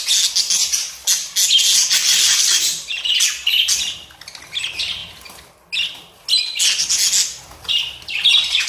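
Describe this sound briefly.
A crowd of budgerigars packed in a carrier crate calling all at once: a loud, dense chatter of high-pitched chirps and screeches that swells and dips in waves.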